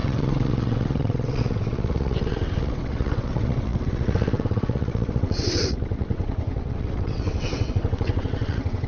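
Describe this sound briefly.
Royal Enfield motorcycle engine running steadily as the bike is ridden slowly over a rough, rocky track.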